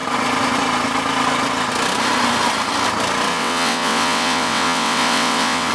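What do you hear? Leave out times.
Small GK100 petrol-kerosene engine running steadily at an even, unchanging speed.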